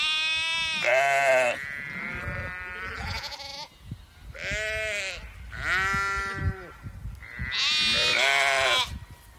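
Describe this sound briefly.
A flock of sheep bleating.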